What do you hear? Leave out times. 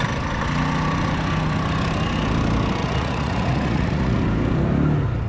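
Engine of a homemade three-wheeled off-road motorcycle running steadily under load as it rides across a field.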